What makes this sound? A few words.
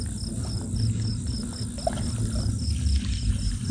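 insect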